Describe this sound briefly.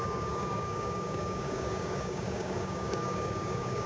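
Inside the cabin of a regional jet taxiing, the engines run at idle with a steady hum and a thin, constant whine over the rush of cabin air.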